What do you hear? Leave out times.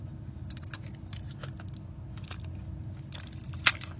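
Scattered clicks and taps of a plastic cassette tape case being handled.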